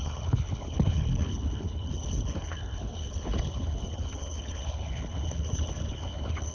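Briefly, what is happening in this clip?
Steady high-pitched insect chorus in woodland, with a low rumble underneath.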